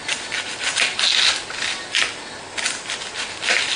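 Dry onion skin crackling as an onion is peeled by hand: a run of short, scratchy rustles with a few sharp clicks.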